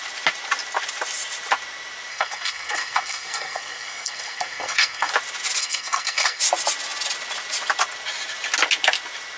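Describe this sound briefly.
A mini milling machine being cleaned by hand: a rag rubbed and wiped over its metal table.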